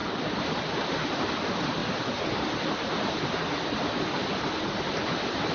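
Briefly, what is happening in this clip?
A small forest stream running over rocks, a steady, even wash of water that does not change.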